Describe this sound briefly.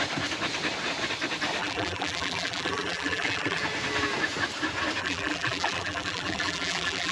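A dog panting rapidly and steadily close by. Cattle low a few times in the background.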